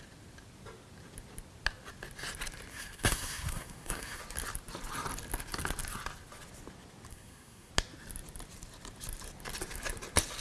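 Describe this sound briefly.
Thread being drawn through stitching holes in a leather case during hand saddle stitching.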